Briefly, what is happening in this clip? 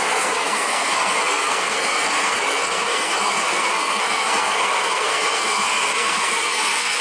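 Electric passenger train passing close at speed. It is quieter on the approach.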